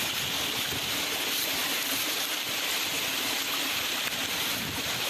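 Steady rushing noise with an uneven low rumble underneath.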